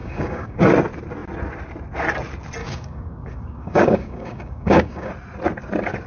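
Steel spade blade stabbed down into packed gravel and tree roots, a crunching scrape of stones with each stroke: about five hard, irregularly spaced strikes, with smaller scrapes near the end.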